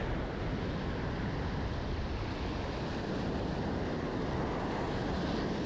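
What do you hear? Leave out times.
Ocean surf breaking and washing in over a sandy beach, a steady rushing that swells and eases with the waves, with wind buffeting the microphone.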